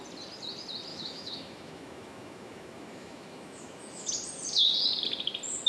Soundscapes > Nature
Singing birds in the morning Mic: Matched stereo pair NT5 Rode Recorder: Zoom H5
ambiance, field-recording